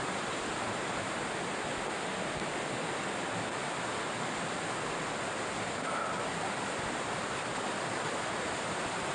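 Steady, even hiss of woodland background noise, with no distinct events in it.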